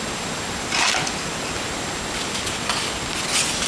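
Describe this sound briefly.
Paper sheets rustling as they are handled: a kit's printed instruction sheet is set aside and a decal sheet picked up, in a few short rustles.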